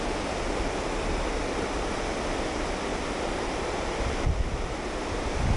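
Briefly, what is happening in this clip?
Steady rush of water pouring over a low-head dam spillway.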